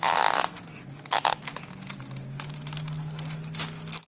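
Masking paper crinkling and rustling as it is folded and pressed along a hood's edge, with two sharp tearing rasps, about a quarter second in and again near 1.3 s. A faint steady hum runs underneath, and the sound cuts off suddenly near the end.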